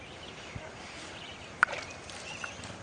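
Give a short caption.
Birds calling with short, scattered whistled notes over outdoor background noise.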